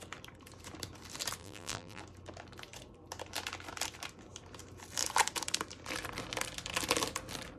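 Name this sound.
snack wrapper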